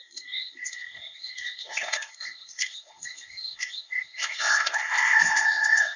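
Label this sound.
rooster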